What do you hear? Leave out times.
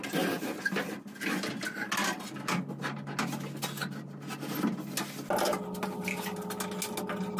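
Scattered clicks and knocks as a VIGO shower panel and its hose are handled.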